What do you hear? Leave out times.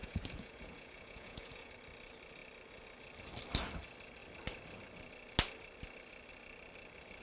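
Minced garlic sizzling in a hot frying pan as it is spooned in from a jar, with a few sharp clicks of the spoon.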